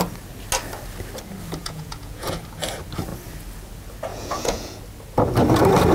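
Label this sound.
sewing machine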